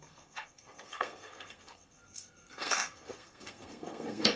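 Light knocks, clicks and scrapes of a laser-cut wooden model railroad baseboard being handled and lifted, with a louder scuffing noise about three seconds in.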